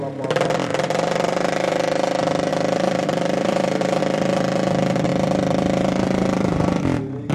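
200cc drag bike engine revved in short blips for about a second, then held at a steady high rev for about six seconds, dropping off near the end.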